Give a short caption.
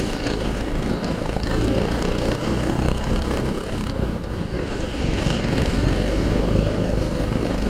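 Go-kart engine running at race pace from the driver's seat, its note rising and falling through the corners.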